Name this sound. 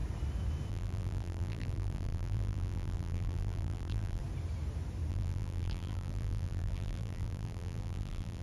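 myna chicks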